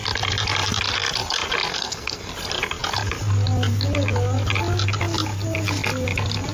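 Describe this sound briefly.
Wired remote-control toy Mahindra tractor driving over dirt and pebbles, its tyres and metal trolley crackling and clicking.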